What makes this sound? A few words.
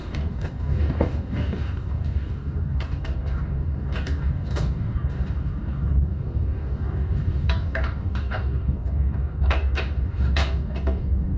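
hand tools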